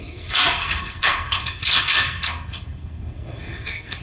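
About five short clicks and taps in the first two and a half seconds: a steel mounting bolt being pushed through drilled holes in a hand truck's steel frame rail and foot-brake mounting bracket.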